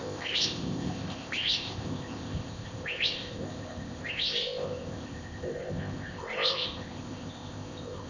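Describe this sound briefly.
Gambel's quail chicks peeping as the hen broods them.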